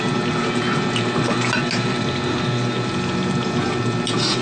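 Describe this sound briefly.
Close-up eating sounds.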